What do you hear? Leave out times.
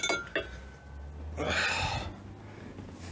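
Metal clanking and clinking as the front shock absorber and its turret are worked up and out of the Land Rover Discovery's spring tower.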